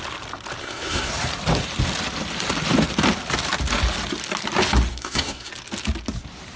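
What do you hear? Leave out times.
Plastic bag wrapping and cardboard packing rustling and crinkling as they are handled and pulled off, busy with many sharp crackles.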